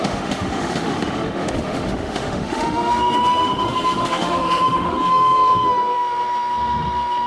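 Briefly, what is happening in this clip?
Miniature railway locomotive's whistle blowing as the train passes.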